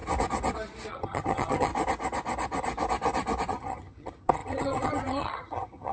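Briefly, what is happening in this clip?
A marker rubbed quickly back and forth over foam board in rapid scratchy strokes, colouring in.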